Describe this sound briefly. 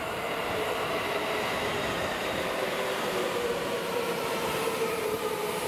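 Seibu 20000 series electric train with Hitachi IGBT-VVVF inverter braking into a station: the inverter and motor whine falls steadily in pitch as the train slows, over wheel and rail noise. As it comes to a stop, higher-pitched tones come in.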